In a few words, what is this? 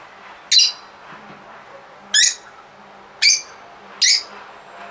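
lovebird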